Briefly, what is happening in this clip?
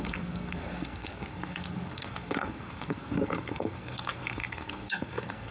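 Close-up eating sounds: two people chewing soft chocolate cake, with scattered short clicks and taps of wooden forks on plates.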